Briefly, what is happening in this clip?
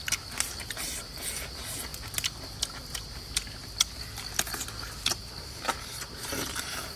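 Close-up eating sounds: crisp bites and chewing of raw cucumber and leafy greens, many sharp irregular crunches and mouth clicks.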